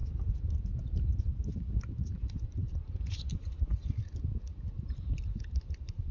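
A tortoiseshell cat licking treat paste from a squeeze tube: many quick, small wet clicks of its tongue and mouth, over a steady low rumble.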